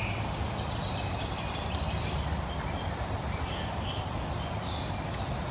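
Steady low background rumble with faint bird chirps, and a couple of light clicks as the timing chain and cam sprocket are handled.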